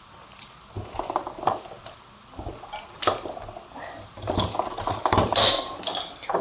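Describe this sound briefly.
Irregular metal clicks and clinks from a spring-loaded valve keeper insertion tool set onto a valve spring retainer in a 139QMB scooter cylinder head and pressed down to seat the split keepers on the valve stem, with light handling rustle between.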